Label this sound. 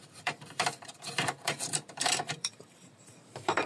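cordless screwdriver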